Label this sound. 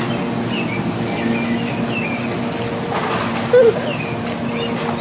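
ambience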